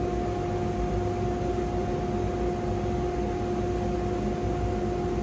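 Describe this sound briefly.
Steady machine hum from a CNC router station with its dust collector running: an even rush of noise with a steady mid-pitched tone and a higher overtone.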